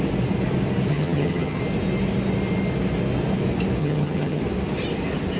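Running noise of an R142 subway car heard from inside: a steady rumble of wheels on elevated track and car body, with a faint high whine now and then.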